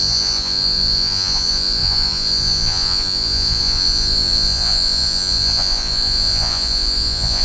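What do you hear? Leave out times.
A chorus of crickets and other insects trilling steadily: one continuous high trill.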